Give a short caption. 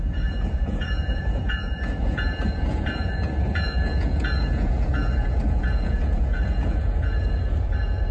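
Railroad passenger cars rolling on the track.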